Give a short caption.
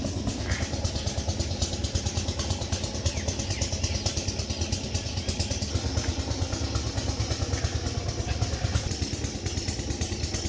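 An engine running steadily, with a dense low rumble.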